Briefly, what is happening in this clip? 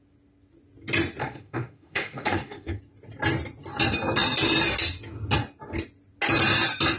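Ceramic dishes clattering and clinking as they are picked up and handled, in a long busy run.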